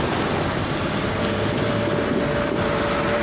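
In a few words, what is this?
car traffic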